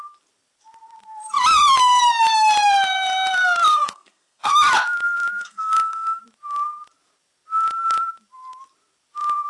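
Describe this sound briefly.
Alaskan Malamute puppy howling in answer to a person whistling short, steady notes. The puppy's howls are loud and slide down in pitch.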